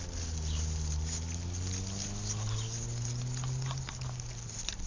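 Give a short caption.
German Shorthaired Pointer puppies lapping and smacking at their wet food, a string of small wet clicks.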